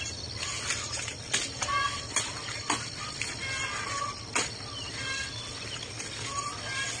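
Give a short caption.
Dry corn leaves and stalks rustling and crackling in sharp snaps as someone moves through a stand of ripe corn, with small birds chirping short pitch-gliding calls and a steady high whine in the background.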